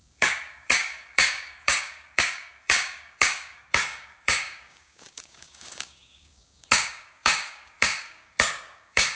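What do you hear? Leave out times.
An axe striking a wooden stake.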